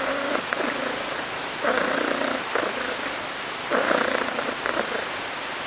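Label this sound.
cat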